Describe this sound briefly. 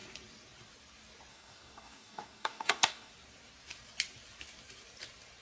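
Handling clicks and knocks from the plastic back of an IKEA DEKAD alarm clock as its battery compartment is worked and AA batteries are fitted. The clicks come at irregular intervals.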